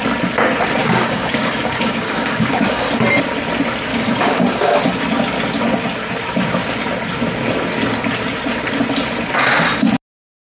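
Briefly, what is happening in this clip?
Water running from a kitchen tap into a stainless steel sink while dishes and plastic containers are handled.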